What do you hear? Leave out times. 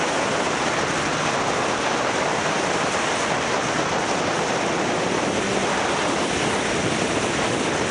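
Motorcycle riding at speed: steady rushing wind noise on the camera microphone, with the engine faint underneath.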